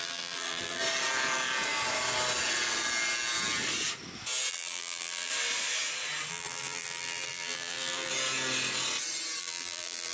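Angle grinder with a cutting disc cutting through thin aluminium pontoon tube: a continuous high grinding rasp with a whine, which stops briefly about four seconds in and then starts again.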